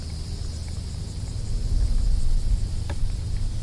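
Steady high buzz of insects from the salt marsh over a low, gusting rumble of wind on the microphone, with a faint click about three seconds in.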